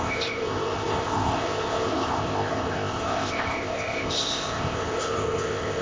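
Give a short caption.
Tower crane machinery running steadily as heard from inside the operator's cab.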